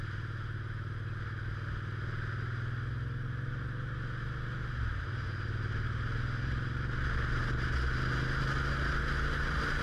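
Motorcycle engine running under way, heard from on the bike, with wind and road rush. The engine note dips briefly about halfway, then engine and rush grow louder toward the end as the bike speeds up.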